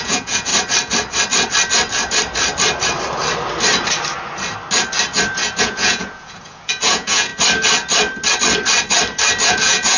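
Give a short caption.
Hand hacksaw cutting a notch into square steel stock, with steady back-and-forth strokes and a few short pauses.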